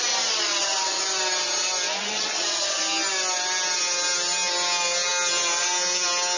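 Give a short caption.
Handheld electric angle grinder with a cutting disc slitting a 4-inch PVC pipe lengthwise. It gives a steady motor whine over the hiss of the disc cutting plastic, and the pitch sags slightly a couple of times as the disc bites under load.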